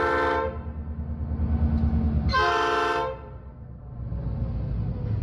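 Diesel freight locomotive's multi-note air horn sounding for a road crossing: a long blast that cuts off about half a second in, then a short blast about two and a half seconds in. Between and after the blasts the locomotive's diesel engine rumbles, growing louder as it approaches.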